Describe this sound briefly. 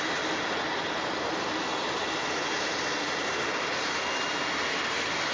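Small electric RC helicopter flying overhead: a steady whine and whoosh of its motors and rotors, the pitch of the motor tones drifting up and down as it manoeuvres.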